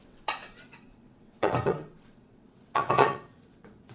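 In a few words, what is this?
hole saw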